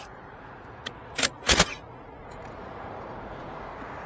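Clatter of hand tools and cable fittings at a car battery while wires are undone with a 13 mm socket: a few light clicks, then two loud short knocks about one and one and a half seconds in.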